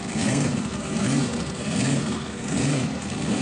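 Race car engine running loud, its pitch surging and falling back in an even rhythm about every three-quarters of a second.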